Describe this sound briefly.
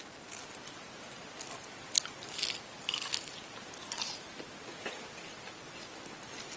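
A person eating a cheeseburger and French fries: faint chewing and biting.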